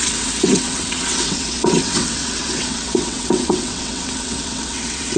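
Onions, tomatoes and masala frying with a steady sizzle in the stainless steel inner pot of an Instant Pot while the tomatoes soften. A wooden spatula stirs them, knocking against the pot a few times, most sharply about one and a half seconds in.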